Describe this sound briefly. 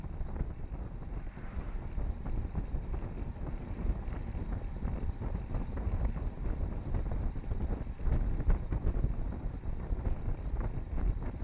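Wind buffeting the microphone of a camera on a moving road bike: a steady, low, constantly fluttering noise at riding speed.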